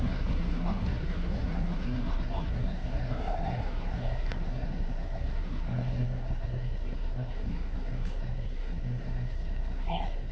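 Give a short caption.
Electric commuter train heard from inside the driver's cab, running with a steady rumble of wheels on rail while the traction motor whine slowly falls in pitch as it slows into a station.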